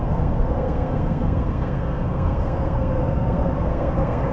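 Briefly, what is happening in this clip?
Shanghai Metro Line 7 type 07A02 electric train running at speed, heard inside the passenger car.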